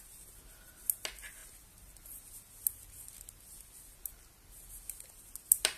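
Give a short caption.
Knitting needles ticking faintly now and then while a two-by-two rib is knitted, with soft handling of the yarn.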